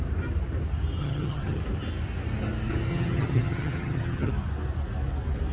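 City street traffic: cars driving past close by with their engines running, over a steady low rumble.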